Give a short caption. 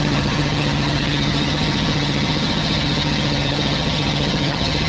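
Large sawmill circular saw running and ripping through beams of jackfruit timber, a loud continuous machine sound with a steady rattling drone whose tone shifts a few times.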